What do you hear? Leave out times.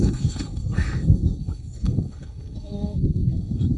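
Goats bleating several times.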